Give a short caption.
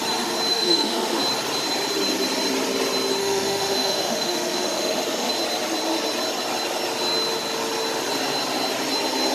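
Bissell PowerForce Helix Turbo upright vacuum cleaner running steadily while pushed over carpet: a continuous motor rush with a thin, steady high whine on top.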